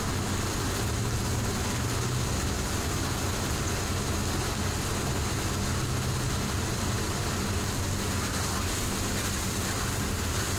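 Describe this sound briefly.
Carrot halwa with eggs cracked into it sizzling in a non-stick frying pan.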